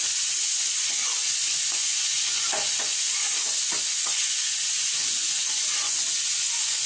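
Ridge gourd and potato pieces frying in oil and spices in a wok, sizzling steadily while a spatula stirs them, with a few sharp scrapes and taps of the spatula against the pan.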